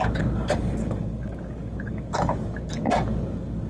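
A few faint, short clicks of plastic LEGO pieces as a hand handles the built First Order Star Destroyer model, the two louder ones in the second half.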